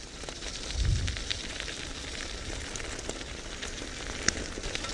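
Bicycle tyres rolling over a wet, muddy forest track: a steady crackling hiss with many small clicks of grit, and a low thump about a second in.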